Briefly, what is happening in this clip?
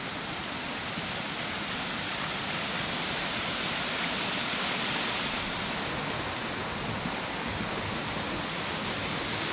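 A small waterfall of about a 16-metre drop, pouring steadily over mossy rock into a stream: a continuous rush of falling water that grows slightly louder.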